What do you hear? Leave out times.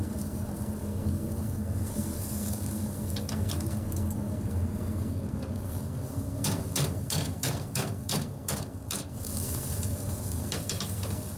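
Kitchen cooking sounds: food sizzling over a steady low hum.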